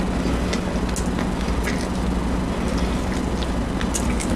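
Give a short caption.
Close-miked chewing: a handful of sharp wet mouth clicks and smacks while a mouthful of food is eaten.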